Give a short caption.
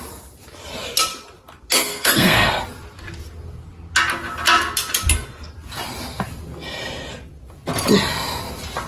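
Torque wrench and socket clinking and clicking on the bolts of a Dana 44 ring gear as they are torqued to 135 ft-lb.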